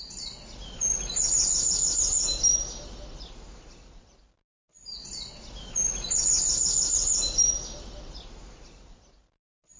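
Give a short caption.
Looped birdsong recording.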